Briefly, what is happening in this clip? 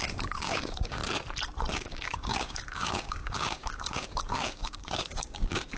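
Cat chewing and biting on a white sneaker.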